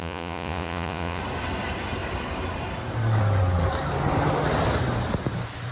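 Off-road vehicle's engine running as it drives into a deep puddle. About three seconds in, the engine note rises under load and water rushes and splashes up over the vehicle for about two seconds.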